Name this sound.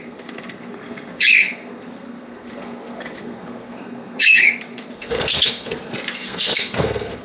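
budgie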